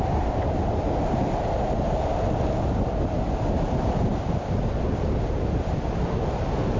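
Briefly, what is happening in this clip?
Steady wind buffeting on the microphone of a bicycle-mounted camera during a downhill ride, a dense low rumble with road noise mixed in.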